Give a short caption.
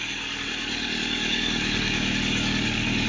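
2003 Suzuki Katana 600's inline-four engine running through a D&D full exhaust system (header, mid-pipe and can). It idles steadily.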